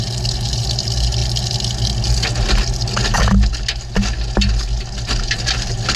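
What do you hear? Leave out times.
Front-loading washing machine heard from inside its drum during a wash: water sloshing and a steady low hum as the drum tumbles the laundry.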